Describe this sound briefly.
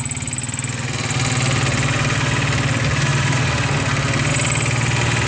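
Motorcycle engine running at a steady speed while riding, heard from on the bike with wind and road hiss; it comes in a moment after a brief silent cut.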